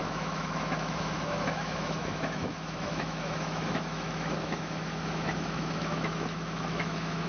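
Motorboat engine running with a steady low drone, under a constant wash of water noise.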